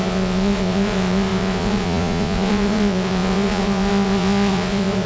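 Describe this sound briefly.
Multirotor drone's motors and propellers humming steadily in flight, over a rush of wind on the microphone. The pitch of the hum dips and shifts several times as the motors change speed.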